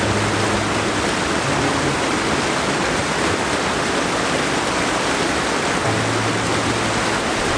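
Mountain stream rushing steadily over rocks, a constant even wash of water noise.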